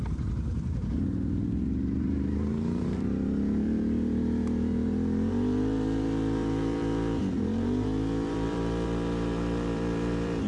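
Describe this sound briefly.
Can-Am ATV engine running under a steady drone.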